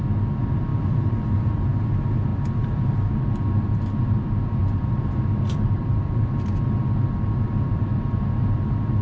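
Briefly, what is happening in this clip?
Steady in-flight cabin noise of an Airbus A350-900 heard at a window seat beside the wing: a low rumble of airflow and its Rolls-Royce Trent XWB turbofans, with a steady mid-pitched hum over it.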